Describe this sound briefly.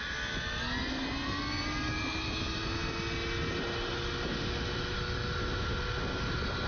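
KTM Freeride E-XC electric motor whining as the bike pulls away.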